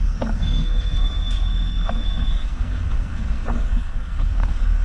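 City bus driving on a wet road: a steady low engine and road rumble with scattered knocks and rattles from the body. A thin, high steady tone sounds for about two seconds near the start.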